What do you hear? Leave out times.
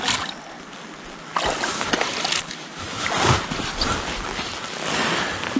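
Shallow river water splashing and sloshing at a sandy bank.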